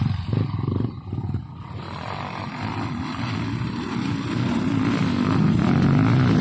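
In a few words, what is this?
dirt bike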